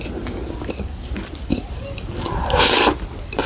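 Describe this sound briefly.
Close-miked eating by hand: faint wet mouth clicks while rice is gathered with the fingers.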